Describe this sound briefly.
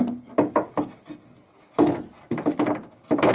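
A large projector screen frame knocking and scraping against timber ceiling framing as it is pushed and angled up into its mounting brackets.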